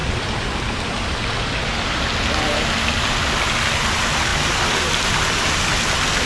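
Water pouring out of the arches of a travertine-style rock wall into a thermal pool: a steady splashing hiss that grows a little louder about two and a half seconds in.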